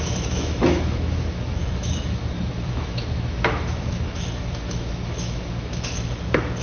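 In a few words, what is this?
mahjong tiles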